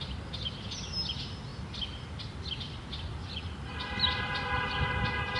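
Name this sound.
train horn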